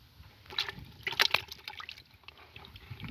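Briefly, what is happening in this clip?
Water sloshing and splashing in a bucket as a hand reaches in and grabs live fish, chub and gudgeon.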